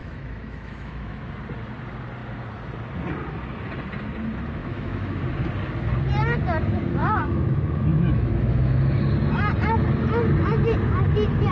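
Car engine and road noise heard inside the cabin, growing louder over the first half as the car pulls away and gathers speed. Short bursts of voices come twice in the second half.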